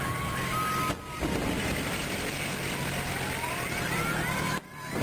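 Siren-like whistling during a pyromusical fireworks display. A held whistle breaks off and glides down about a second in, then rising whistles sound over a steady low hum.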